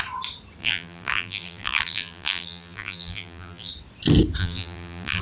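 Small, sharp clicks and light scrapes of a thin metal screwdriver and nails against the plastic latches of a Colormaq washing machine's thermo-actuator housing as it is pried apart, with one louder knock about four seconds in.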